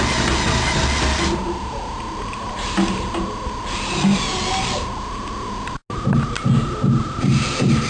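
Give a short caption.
Lego Mindstorms robotic arm's electric motors whirring through their plastic gearing as the arm moves and its hand closes on a bottle.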